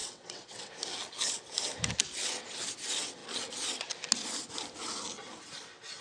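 Small foam roller rolled back and forth over wet wood glue on an American holly board, a soft rubbing swish with each stroke, about two strokes a second, spreading the glue to an even thin coat. The rubbing fades near the end.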